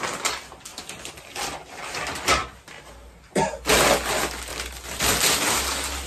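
Clear plastic packaging crinkling and rustling as it is handled and pulled out of a cardboard box, busier and louder in the second half.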